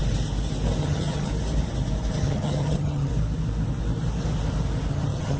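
Truck engine idling steadily, a low even rumble heard from inside the cab.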